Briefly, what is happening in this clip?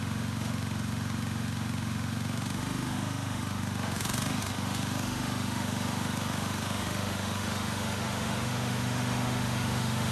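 Mametora HMD-B walk-behind tiller's 7-horsepower engine running steadily while the machine is driven along.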